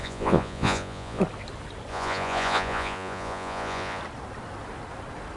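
A few quick gulps, each dropping in pitch, as someone drinks from a can, followed by a soft swell of hiss that fades away.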